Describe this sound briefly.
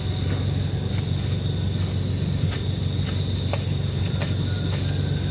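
Crickets trilling steadily.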